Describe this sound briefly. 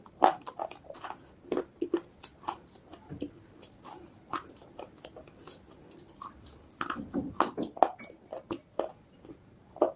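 Baked clay being bitten and chewed close to the microphone.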